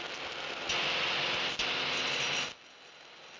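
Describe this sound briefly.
Light aircraft engine and propeller running, heard from the cockpit, slowly getting louder as power comes up for the takeoff roll on a grass strip.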